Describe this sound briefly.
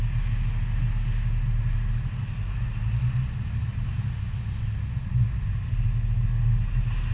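Car engine and road noise heard from inside the cabin, a steady low rumble while driving.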